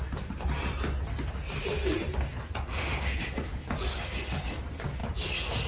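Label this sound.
breathing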